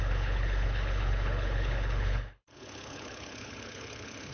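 BMW 130i's straight-six engine idling with a pronounced knocking clatter, typical of a worn variable camshaft timing unit. After a cut a little over two and a half seconds in, the same engine idles much more quietly, after an oil flush and an anti-wear Teflon additive treatment.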